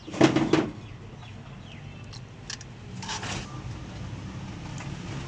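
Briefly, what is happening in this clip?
Bird calls.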